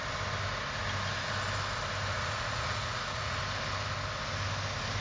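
John Deere 9330 tractor's diesel engine running steadily under load while it pulls a compactor through tilled soil, with a low hum that swells and eases every second or so.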